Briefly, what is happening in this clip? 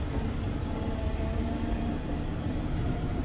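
Caterpillar 120K motor grader's Cat C6.6 six-cylinder diesel engine heard from inside the cab, working while the blade grades gravel. Its pitch rises and falls several times as engine speed and load change.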